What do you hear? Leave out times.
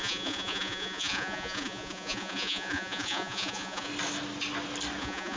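Close-up eating sounds: irregular wet clicks and smacks from chewing and from fingers working fried rice on a plate, over a steady low hum.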